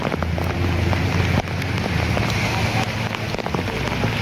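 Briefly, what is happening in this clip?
Heavy downpour: a steady rain hiss with many sharp drop hits close by, over a low steady rumble.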